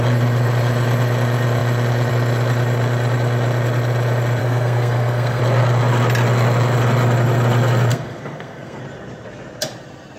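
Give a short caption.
Drill press motor running steadily, spinning a roll crimp tool against the mouth of a 12-gauge shotshell to roll-crimp it over a rifled Foster slug.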